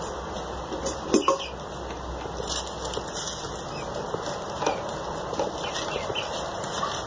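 Young Black Australorp chickens clucking and peeping on and off as they scratch and peck, with one louder, sharper call about one and a half seconds in.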